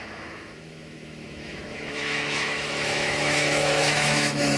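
A motor vehicle passing by on the road. Its engine note and tyre noise swell to a peak about four seconds in, then the pitch drops as it goes past.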